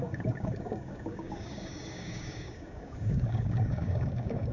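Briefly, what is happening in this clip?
A scuba diver breathing slowly through a regulator underwater: short hissing inhalations alternate with long, loud bubbling rumbles of exhaled air, over several breaths.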